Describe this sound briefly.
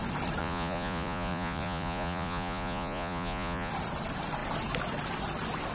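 Tiered stone garden fountain with water trickling and splashing steadily down its tiers.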